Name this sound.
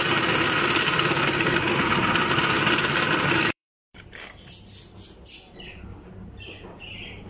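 food processor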